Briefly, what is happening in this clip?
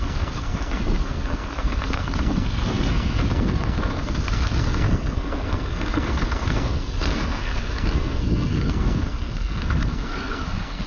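Wind buffeting the microphone during a mountain bike ride, over a steady low rumble from the bike rolling along the trail.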